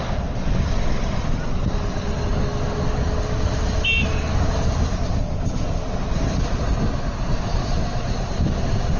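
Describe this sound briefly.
Scania R620 truck's V8 diesel engine running steadily while driving, a continuous low rumble mixed with wind and road noise.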